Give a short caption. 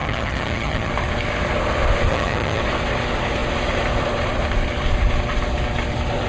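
A rain simulator running at a 12-inch-per-hour rainfall intensity.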